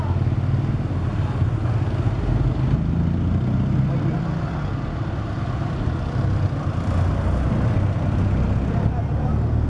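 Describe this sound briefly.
Street traffic of motorcycles and motorized tricycles (motorcycles with sidecars), their small engines running in a steady low drone, with voices in the background.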